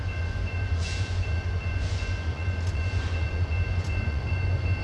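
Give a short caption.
Diesel freight locomotive approaching, its engine rumble growing louder.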